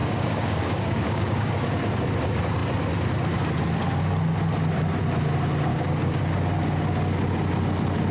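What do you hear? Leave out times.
A C2 Corvette Sting Ray's V8 engine idling steadily.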